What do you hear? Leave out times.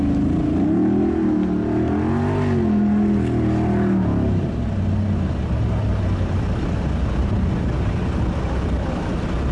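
V8 engine of a Formula Offroad hillclimb car revving hard, its pitch surging up and down again and again as the throttle is worked.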